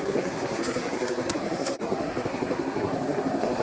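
An engine running steadily with a low hum, broken by a brief dropout about halfway through.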